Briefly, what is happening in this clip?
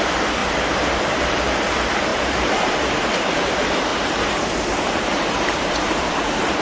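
Steady rushing wind noise buffeting the microphone, with a rumble underneath.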